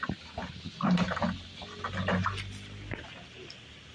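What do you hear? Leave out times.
Shallow stream water trickling steadily, with bursts of irregular splashes and wet slaps as a mass of eel-like fish thrash and hands grab at them in the water.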